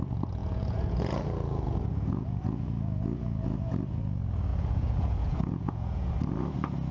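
Harley-Davidson V-twin motorcycle engine running at low speed, its pitch rising and falling as the throttle is opened and closed, with a few sharp knocks.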